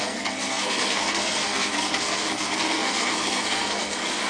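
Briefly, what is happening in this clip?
Simpsons Berkeley badger shaving brush whipping shaving cream in a handheld bowl: the bristles swish and scratch in rapid, repeated strokes. The lather is still being built dry, with little water yet.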